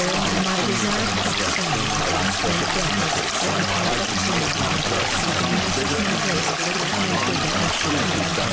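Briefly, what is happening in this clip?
Steady sound of running water, like a flowing stream, continuous and unchanging.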